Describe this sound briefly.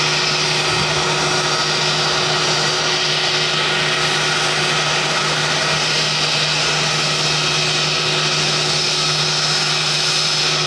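Airbus A320-232's IAE V2500 turbofan engines running steadily at taxi power as the airliner rolls in toward the gate, a continuous whine and rush with no change in level.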